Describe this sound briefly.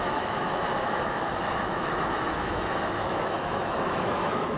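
Engine noise from a close formation of Aermacchi MB-339 jet trainers flying past, loud and steady throughout.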